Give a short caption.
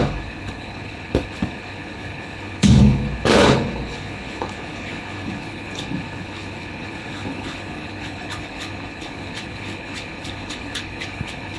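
Kitchen handling sounds.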